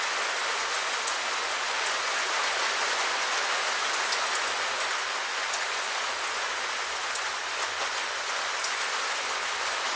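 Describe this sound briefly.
Rain falling on a perspex (clear plastic) shed roof: a steady dense patter of drops, with occasional sharper individual drop hits.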